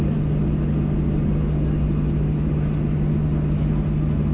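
Cabin noise of a Boeing 737-800 taxiing, its CFM56 engines at idle: a steady low hum over an even rumble.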